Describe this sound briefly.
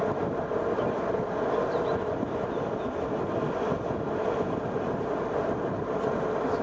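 A vehicle driving at steady speed: its engine running evenly under a constant hum of tyre and road noise, with no change in pace.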